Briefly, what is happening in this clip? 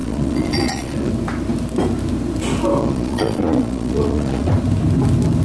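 Rice sizzling as it fries in a nonstick frying pan, with a few short scrapes and knocks of a slotted spatula against the pan.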